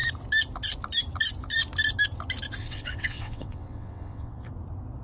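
Green abrasive scrubby pad on a dowel squeaking against the metal walls of a diesel injector bore as it is twisted by hand, scouring out carbon from a leaking injector seat. It gives short, sharp squeaks at about three a second that stop about three and a half seconds in.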